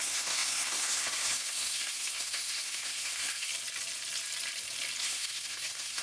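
Flour-and-starch-coated boneless chicken pieces frying in shallow hot oil in a nonstick pan: a steady hissing sizzle, near the end of the first fry with the burner just switched off. The sizzle eases a little about one and a half seconds in, and a few faint clicks come later.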